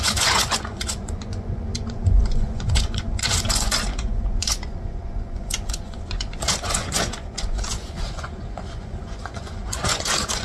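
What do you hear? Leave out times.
Knife cutting up a pumpkin roll: a run of irregular light clicks and scrapes.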